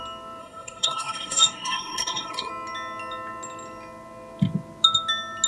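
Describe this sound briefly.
Two handheld bamboo-cased chimes swung gently, giving irregular clusters of soft tinkling notes that ring on and fade, over steady lingering tones.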